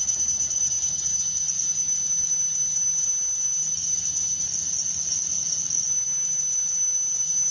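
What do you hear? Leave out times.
Metal lathe turning a metal sprocket or pulley blank, the cutting tool giving a loud, steady, high-pitched squeal that wavers slightly, over the low hum of the running machine.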